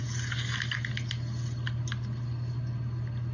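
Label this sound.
clicks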